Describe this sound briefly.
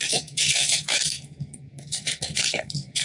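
Crinkling and rustling of a small clear packet of tiny hotfix rhinestones being squeezed and shaken, with the stones spilling out onto a rhinestone template: a dense run of irregular crackles.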